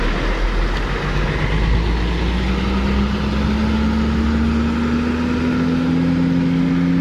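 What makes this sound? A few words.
truck engine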